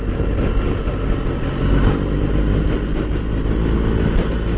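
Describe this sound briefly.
BMW R1250 GS boxer-twin motorcycle engine pulling through the gears while riding. Its note climbs several times and drops back between climbs, over a constant low rumble.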